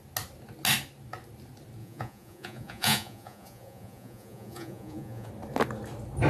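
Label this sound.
rotary switch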